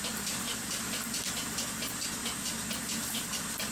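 Mechanical clock ticking steadily, about four or five quick, even ticks a second, with one sharper click about one and a half seconds in.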